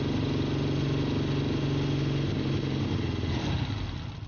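1973 Triumph Bonneville T120's 650 cc parallel-twin engine idling on newly fitted Wassel carburettors. About two and a half seconds in the steady beat turns uneven, and near the end the engine fades out and stops: not yet running right on the carbs straight out of the box.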